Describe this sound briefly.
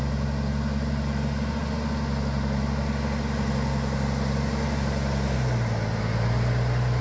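Heavy truck engine running steadily at low revs.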